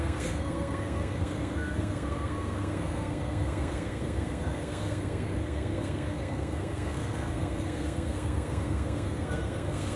Poznan, Jana III Sobieskiego housing estate - drycleaner’s
binaural recording. standing in front of a 24h drycleaner’s. conversations of the staff and radio choked by hum of commercial washing machines.